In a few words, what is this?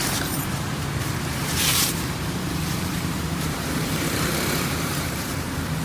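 engine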